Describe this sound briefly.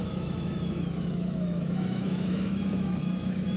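CFMoto CForce 1000 ATV's V-twin engine running at a steady engine speed while the quad is ridden, a constant loud hum with no revving or pauses.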